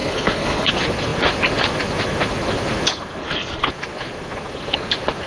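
Irregular small crunches and clicks of someone eating a lettuce and pasta salad, over a steady hiss.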